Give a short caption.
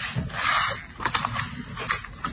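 Hands handling a paper user manual and mop pads: two short rustles of paper and packaging, with a few light taps and clicks in between.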